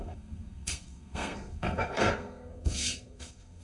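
A few small sharp clicks with light handling noise, the loudest about two seconds in, as the leftover tag end of fishing line is snipped off at a finished snap-swivel knot.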